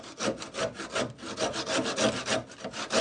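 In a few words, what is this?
hand saw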